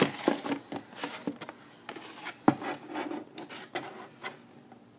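Rustling and scraping of cardboard and packaging being handled as an item is taken out of a cardboard box, with irregular clicks and a sharper knock about two and a half seconds in; it dies down near the end.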